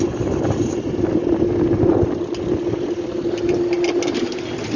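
Level crossing barrier mechanism humming steadily as the barrier booms rise, stopping about four and a half seconds in as they reach the top, over a low rumble.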